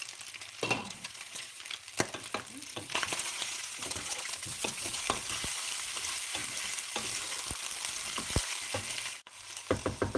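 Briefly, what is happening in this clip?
Oxtail pieces sizzling in hot oil with onion and garlic as they are sautéed, stirred with a wooden spoon that knocks against the pot now and then.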